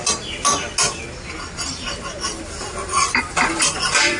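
Metal spatula clinking and scraping on a flat iron griddle (tawa) while an uthapam cooks: a string of sharp metallic clinks, three in the first second and another cluster in the last second and a half.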